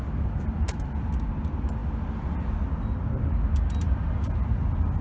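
Wind buffeting the phone's microphone in a low, uneven rumble, with a few faint clicks of buttons pressed on a parking pay machine's keypad.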